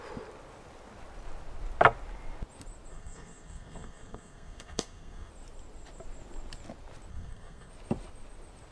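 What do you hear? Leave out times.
Wood being chopped.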